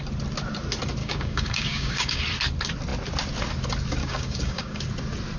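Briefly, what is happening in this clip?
Mini Striker 120-pound forward-limb pistol crossbow fired at a squirrel on a feeder.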